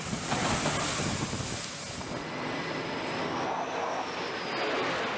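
Aircraft engine noise on a carrier flight deck: a steady, loud rushing noise, with a faint high whine rising slightly in pitch midway.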